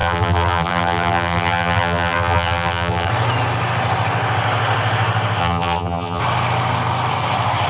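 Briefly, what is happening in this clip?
Diesel passenger train pulling away.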